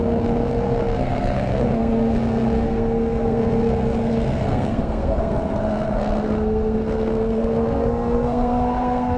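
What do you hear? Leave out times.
2019 Yamaha R6 inline-four through an Austin Racing exhaust, running steadily at cruising speed, its pitch rising and dipping slightly with small throttle changes.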